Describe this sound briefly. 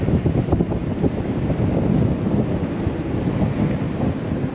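Heavy, steady wind buffeting on an action camera's microphone as an e-mountain bike descends at around 73 km/h.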